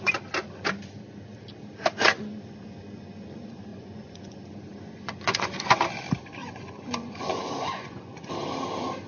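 Metal clinks and knocks as a differential carrier with its ring gear is handled and lifted out of the differential housing: a cluster of sharp clicks at the start, a couple more about one and a half seconds in, and several around five and a half seconds in.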